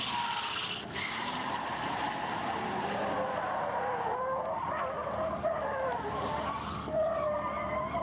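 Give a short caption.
A sedan drifting at speed, its tires skidding and squealing on asphalt.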